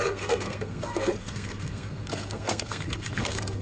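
Steady low electrical hum with scattered clicks and knocks of things being handled at a shop checkout.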